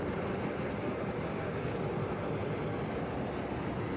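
F/A-18 fighter jet's engines running down the runway: a steady rush of jet noise with a thin, high turbine whine that slowly falls in pitch.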